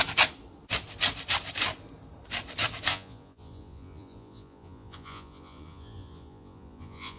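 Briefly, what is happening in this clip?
Lemon rind being grated on a stainless-steel hand grater.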